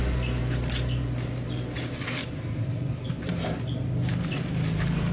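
Steady low rumble with scattered light clicks and scrapes as steel tongs handle pieces of fried tempe on a metal rack.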